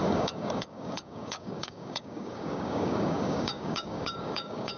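Hammer striking a steel piton to drive it into a crack in a concrete breakwater, sharp metal-on-metal blows about three a second. There are six strikes, a pause, then a run of about eight more near the end, in which each strike leaves a short ringing tone.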